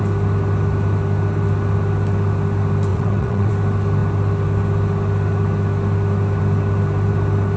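Steady low machine hum with a constant pitch that does not change.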